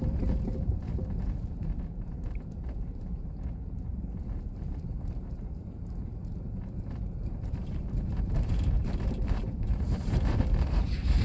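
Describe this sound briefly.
Road noise heard inside a camper van driving on a bumpy sand-covered road: a steady low rumble from the tyres and body, broken by occasional knocks and rattles as the van goes over bumps.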